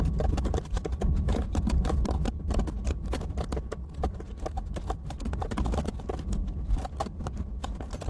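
Typing on a computer keyboard: a rapid, irregular run of key clicks as code is entered, over a low steady hum.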